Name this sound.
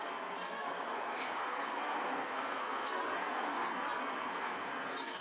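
bird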